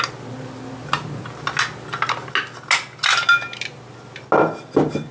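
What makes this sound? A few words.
plastic bag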